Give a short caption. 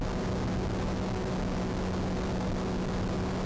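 Open-cockpit ultralight aircraft in cruising flight: its engine and propeller drone at one constant pitch under a loud, continuous rush of wind.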